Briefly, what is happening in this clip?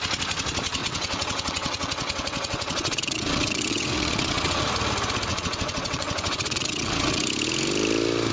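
Chang Jiang CJ750 M1's air-cooled flat-twin boxer engine running steadily.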